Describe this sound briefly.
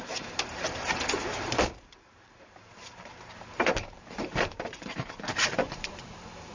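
Rustling and keys jangling inside a parked car as people get out.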